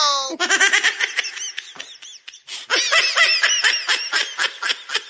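A drawn-out yell that falls away in the first half second, then two bouts of rapid ha-ha-ha laughter.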